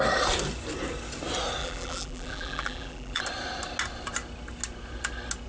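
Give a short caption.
Small irregular clicks and taps of hands handling a bare circuit board and a small metal hand tool on a workbench.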